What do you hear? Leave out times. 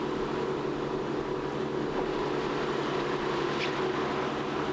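An 8-horsepower high-thrust outboard motor running at a steady cruising speed, a constant even drone with no change in pitch.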